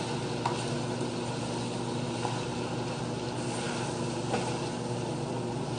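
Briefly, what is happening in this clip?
Spaghetti and shrimp sizzling in olive oil in a frying pan, stirred and tossed with kitchen utensils, with a few light scrapes of the utensils against the pan over a steady low hum.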